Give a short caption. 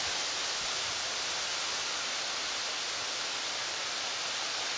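Steady, even rustling hiss of wind moving through birch foliage, with no distinct events.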